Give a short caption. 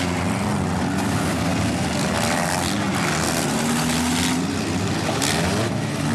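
Several four-cylinder demolition derby cars' engines revving up and down over one another, with a few crashes of cars hitting each other.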